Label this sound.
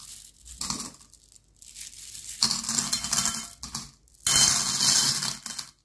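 candies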